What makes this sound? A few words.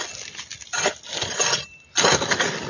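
digging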